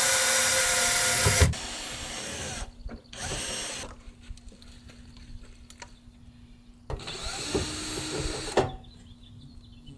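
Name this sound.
cordless drill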